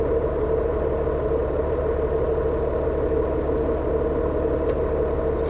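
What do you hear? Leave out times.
International Harvester 1066 tractor's diesel engine idling steadily.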